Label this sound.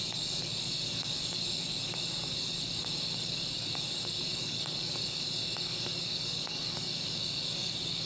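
welding arc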